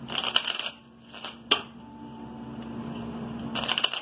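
A deck of tarot cards shuffled by hand: a quick run of crisp card flicks about half a second in, a short ripple and a sharp snap before the middle, then another quick run of flicks near the end. A faint steady hum lies underneath.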